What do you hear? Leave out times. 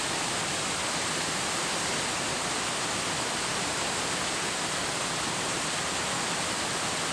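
Waterfall pouring into a pool: a steady, unchanging rush of falling water.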